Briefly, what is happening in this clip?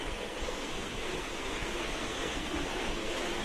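Small forest stream and waterfall splashing over rocks: a steady rush of running water.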